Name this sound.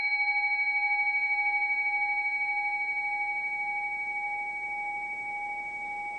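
bowl bell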